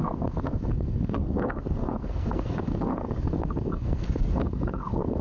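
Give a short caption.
Wind buffeting the camera's microphone: a loud, uneven low rumble with frequent short pops.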